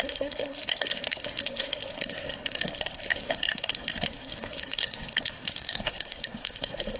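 Underwater reef sounds: a crackle of scattered sharp clicks over a steady hiss, with a rapid low pulsing tone in the first second and again near the end. The uploader takes these noises for fish.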